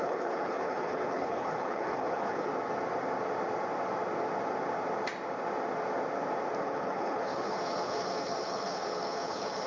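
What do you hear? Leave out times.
TOS SN63B lathe running under power, its gearbox giving a steady whine, while a carbide insert takes a turning cut on a steel hub.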